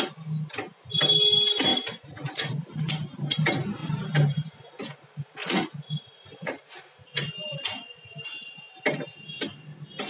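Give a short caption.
Automatic wire chain making machine running.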